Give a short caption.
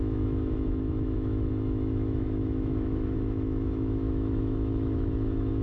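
Yamaha TW200's single-cylinder engine running at a steady, unchanging speed while the bike is ridden.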